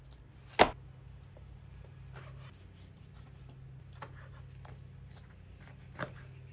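Chef's knife cutting raw chicken wings on a wooden cutting board: a few sharp knocks of the blade on the board, the loudest about half a second in, over a steady low hum.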